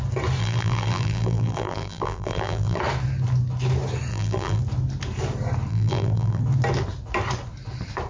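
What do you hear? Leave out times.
Wooden spatula stirring and scraping thick tomato pickle in a metal pan, with irregular knocks of utensils against the pan and a few sharp clinks.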